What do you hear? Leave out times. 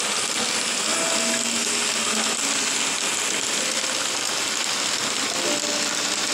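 N scale model Amtrak passenger cars rolling along the track: a faint, steady rattling hiss with many light clicks from the small wheels running over the rails.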